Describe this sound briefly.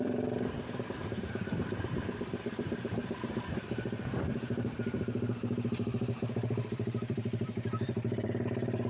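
Scooter engine running steadily while the scooter is ridden.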